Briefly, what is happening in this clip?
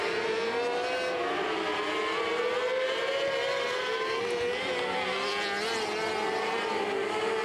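Several small dirt-track race car engines racing together, their pitch rising and falling again and again as the cars lap the oval.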